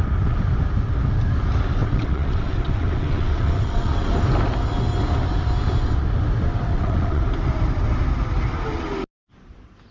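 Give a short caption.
Wind rushing over the microphone while riding a 3000 W electric bike.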